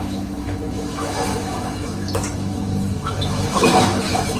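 Floodwater sloshing and swirling around the legs of someone wading through it, with a steady low hum underneath and a louder stretch of splashing about four seconds in.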